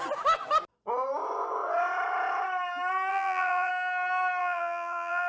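A dog howling: one long howl that rises in pitch at first, then holds a steady note for about three seconds before stopping. Just before it, two short loud yelps from a man over restaurant chatter.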